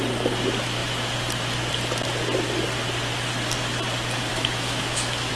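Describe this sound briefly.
Underwater ambient from a hydrophone: a steady hiss over a low hum, with scattered faint clicks and crackles.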